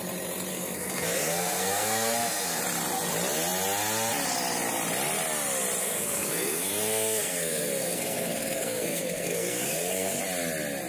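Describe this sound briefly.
Chainsaw running and cutting into a fallen tree trunk.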